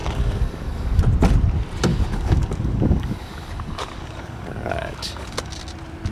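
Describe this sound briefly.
Low wind rumble on the microphone with handling noise and a scattered series of sharp knocks and clicks.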